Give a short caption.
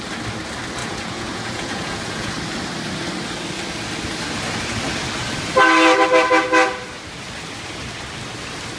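Heavy rain hissing on a flooded street while vehicles drive through the water.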